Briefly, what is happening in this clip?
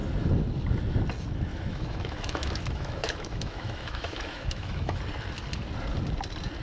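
Mountain bike riding over a dirt singletrack: wind buffeting the handlebar-mounted camera's microphone over the rumble of knobby tyres on dirt.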